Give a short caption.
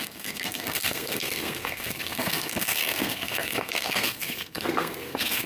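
Rustling and crinkling from handling the padded fabric of a UTG Alpha Battle Carrier rifle bag.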